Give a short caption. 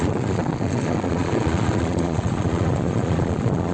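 Wind buffeting the microphone on a moving motorbike, mixed with the bike's engine and road noise in a steady, loud rush.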